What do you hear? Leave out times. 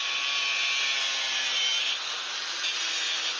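Angle grinder grinding steel in several separate runs.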